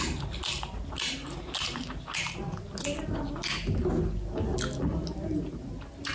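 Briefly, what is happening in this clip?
Close-miked eating.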